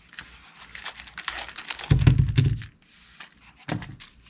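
Handling noise as a knife is drawn from its camo sheath and a clear plastic blade pack is handled: scattered clicks and plastic rustles, with one louder thump about two seconds in.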